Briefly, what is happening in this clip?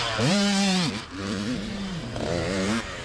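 Youth dirt bike engines revving hard, the pitch climbing and dropping over and over as the riders accelerate, shift and back off along the trail.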